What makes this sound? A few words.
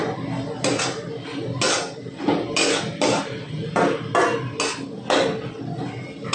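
spatula and pan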